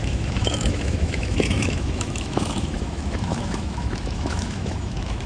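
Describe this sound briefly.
Wind buffeting the microphone, a steady low rumble, with a few faint scattered clicks.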